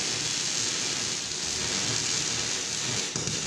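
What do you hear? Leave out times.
Wire-feed welder arc crackling steadily as it welds the snowmobile's steel underside.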